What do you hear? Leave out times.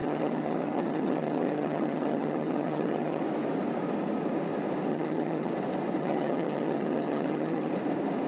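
Airbus A320's jet engines at takeoff thrust, heard inside the cabin over the wing, with the rumble of the takeoff roll: a steady, even noise that carries on unchanged as the aircraft lifts off.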